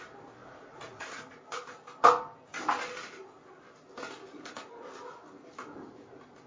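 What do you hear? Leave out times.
Scattered light knocks and clicks of hands and a sponge against a stainless steel kitchen sink.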